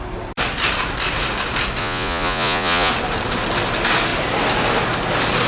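A metal shopping cart being pushed along, its wheels and wire basket rattling in a fast, uneven stream of clicks that starts about half a second in.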